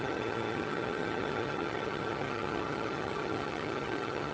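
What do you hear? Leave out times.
Vanguard CW61 40-by-80-inch lathe running on low speed: a steady machine hum with a constant whine, unchanging in level.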